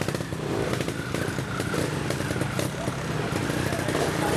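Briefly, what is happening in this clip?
Trials motorcycle engine revving up and down as the bike climbs a steep section.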